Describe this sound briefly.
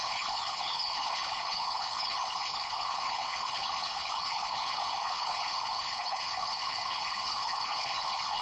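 Steady running water: an even, constant splashing hiss.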